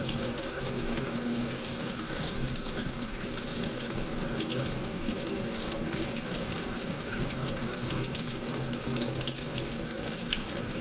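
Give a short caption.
Water tap running a steady stream onto a gloved hand, splashing off the wet glove into a stainless steel sink.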